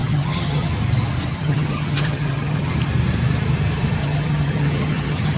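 Steady low rumble with a faint hiss above it, unchanging in level, and a couple of faint clicks.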